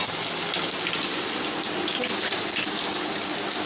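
Besan-battered colocasia (arbi) leaf pakoras deep-frying in hot oil in a kadhai: a steady sizzle with many small crackles and pops.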